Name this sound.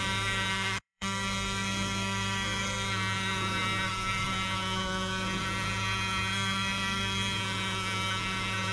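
electrical hum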